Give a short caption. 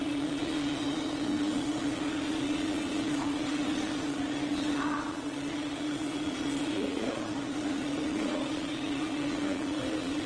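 Hydrotherapy pool's pump or jet motor running steadily: a constant drone with one strong low tone over a rush of moving water.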